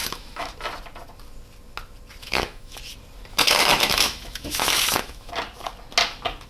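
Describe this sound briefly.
A deck of tarot cards being shuffled by hand, in about six short bursts of card noise with brief pauses between.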